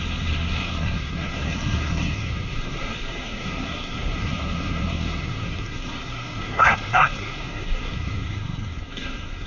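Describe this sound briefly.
An ATV engine runs as the quad is ridden over snow.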